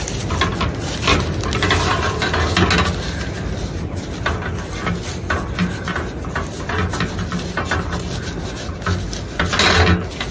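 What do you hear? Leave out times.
Thin plastic tablecloth strips crinkling and rustling in short irregular rustles as they are knotted onto a wire wreath frame, over a steady patter of heavy rain.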